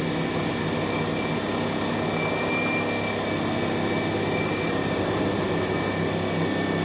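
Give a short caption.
Cordless drill spinning a teak post at full trigger on a table-saw lathe, with the table saw blade cutting the turning wood. The drill's whine rises as it spins up, holds steady.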